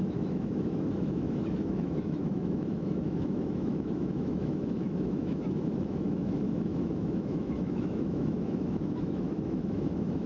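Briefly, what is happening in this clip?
Boeing 737-300 cabin noise on the runway for takeoff: the engines and the wheels rolling on the runway make a steady, loud, low rumble.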